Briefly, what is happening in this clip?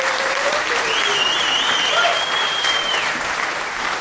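Audience applause after a band member's introduction, thinning and dying down gradually.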